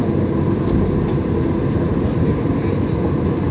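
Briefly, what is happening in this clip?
Utsunomiya Light Rail HU300 low-floor tram running at steady speed, heard from inside the passenger cabin: an even rumble of wheels on rail and running gear, with a faint steady hum over it.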